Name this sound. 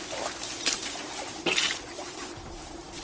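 grass rustling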